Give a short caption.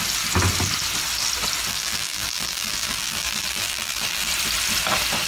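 Chicken pieces frying in butter in a nonstick pan: a steady sizzle, broken by a few clicks of metal tongs against the pan as the pieces are turned.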